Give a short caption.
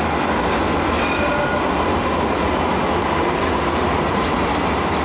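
Alstom Citadis low-floor tram running past on street track: a steady rumble of wheels and motors.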